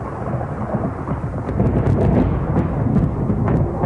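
Thunderstorm: low rolling thunder over steady rain, starting suddenly, with scattered sharp crackles.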